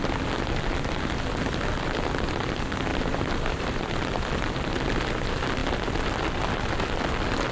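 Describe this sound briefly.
Steady rain falling on wet stone paving, with many small sharp drop hits close by.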